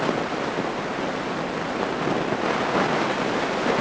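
Steady, even rushing noise of a single-engine Grumman light airplane in cruise, heard from the cockpit, with no distinct engine tone.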